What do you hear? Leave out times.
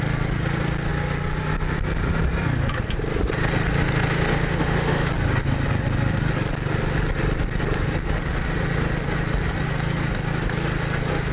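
Alpha motorcycle's small single-cylinder four-stroke engine running under way on a dirt track.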